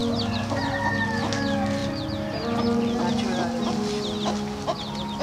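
Chickens clucking, with many short high chirps repeating throughout.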